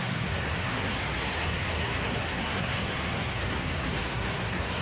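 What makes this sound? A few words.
rain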